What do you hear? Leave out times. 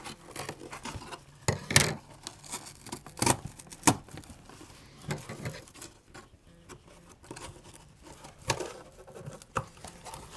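Scissors cutting through a cardboard box: a series of sharp, irregular snips and crunches, coming in clusters with short pauses between.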